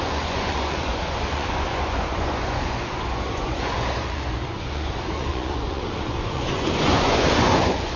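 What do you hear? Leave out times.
Small surf breaking and washing up the beach in repeated swells.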